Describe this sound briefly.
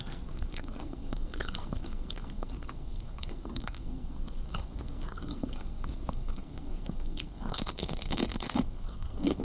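Close-miked ASMR eating sounds: crunchy biting and chewing heard as irregular crisp clicks and crunches.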